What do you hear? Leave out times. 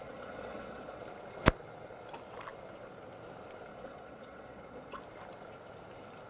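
Hot chicken broth poured from a glass onto toasted rice in a pan on the hob and stirred with a wooden spoon, making a faint steady simmering.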